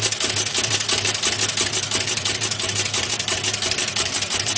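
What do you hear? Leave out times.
Automatic EI lamination inserting machine running, a rapid, even mechanical clatter as it feeds and inserts steel E and I laminations into a transformer bobbin, over a low steady hum.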